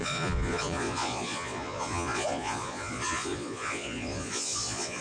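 A metal spoon scraping marinated chicken out of a plastic bowl and stirring it in a steel kadai, with a few sharp clinks of spoon on pan and soft scraping between them.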